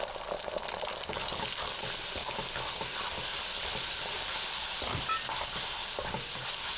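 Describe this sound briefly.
Beaten egg sizzling in hot oil in a nonstick pan, with a wooden spatula scraping and tapping the pan as the egg is scrambled.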